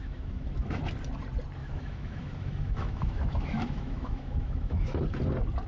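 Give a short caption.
Wind buffeting the microphone and water washing against a drifting boat's hull, with scattered clicks and knocks from a rod and reel as a hooked fish is reeled in.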